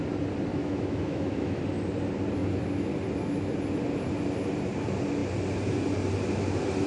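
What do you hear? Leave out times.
JR East E235-1000 series electric train pulling out and gathering speed past the platform.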